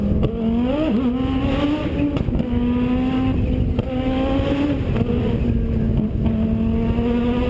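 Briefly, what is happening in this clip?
Audi quattro rally car's turbocharged five-cylinder engine at full effort, heard from a camera on the car's body. Its pitch climbs and drops back over and over as it accelerates and changes gear.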